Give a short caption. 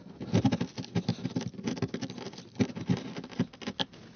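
Wood chisel paring out a shallow recess in the edge of a wooden door by hand. It starts as a string of short, separate scraping strokes.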